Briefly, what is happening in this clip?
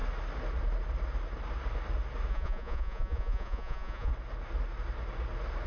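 1989 Suzuki GSX-R 1100's inline-four engine running at a steady cruise under heavy wind rumble on the microphone.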